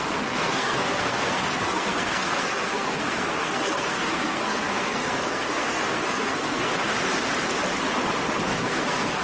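Steady rush of lake water along the hull of a moving steam launch, mixed with wind on the microphone.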